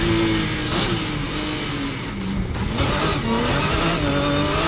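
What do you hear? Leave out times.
Rally car engine heard from inside the cockpit, pulling hard with revs climbing through gear changes.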